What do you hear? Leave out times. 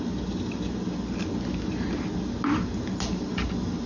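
Kitchen knife cutting through broccoli stems to split off florets: faint crisp snips.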